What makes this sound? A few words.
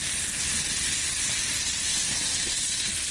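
frying food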